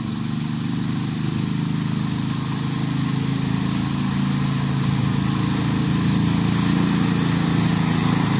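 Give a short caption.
Remote-control tracked orchard sprayer running steadily: a small engine hum under a continuous hiss from its mist blower.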